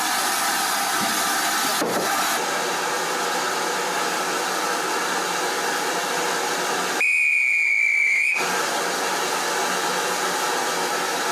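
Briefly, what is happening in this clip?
A standing GWR Prairie tank steam locomotive hissing steadily.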